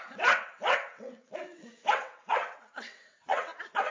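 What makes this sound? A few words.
dog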